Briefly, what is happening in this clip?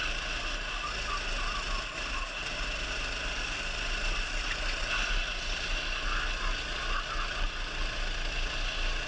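270 cc kart engine running at speed on board the kart, heard from the driver's seat, its note fairly steady with a couple of brief dips as it lifts through corners.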